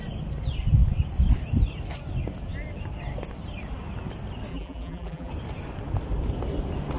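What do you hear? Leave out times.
Irregular low thumps and knocks of footsteps and a hand-held phone being moved about while walking.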